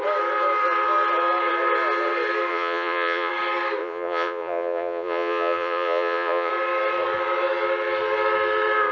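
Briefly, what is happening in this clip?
Whistle of D&SNG No. 476, a K-28 narrow gauge steam locomotive, blowing long blasts. It sounds a chord of several steady notes at once.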